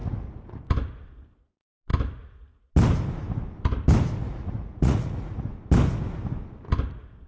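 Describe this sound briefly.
Fireworks bursting overhead: a rapid string of sharp bangs, each trailing off in a long echoing tail, coming in clusters with brief silent gaps between them.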